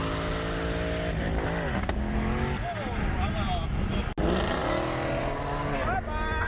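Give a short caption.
Car engines at full throttle in roll races, heard from inside the cabin with road and wind noise.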